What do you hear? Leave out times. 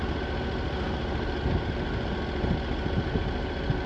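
Triumph Thunderbird motorcycle engine running steadily on the road.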